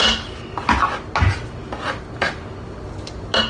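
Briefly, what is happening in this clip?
Steel chef's knife clinking and scraping against the rim of a stainless steel Instant Pot inner pot as mashed roasted garlic is scraped off the blade: a series of irregular sharp metallic clinks.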